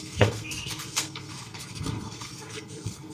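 A plastic French curve ruler being handled and set down on fabric over a table: a few short taps and knocks, the sharpest at the start, another about half a second in and one just after a second, then faint rustling and scraping as it is shifted into place.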